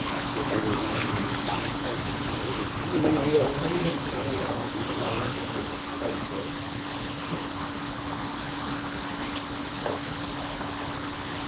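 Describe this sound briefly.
Insects chirring steadily in a continuous high-pitched chorus, with a faint steady low hum underneath.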